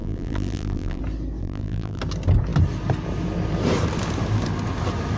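Steady low hum inside the cabin of a 2015 Toyota 4Runner SR5. Three sharp knocks come about halfway through, followed by a rustling rise.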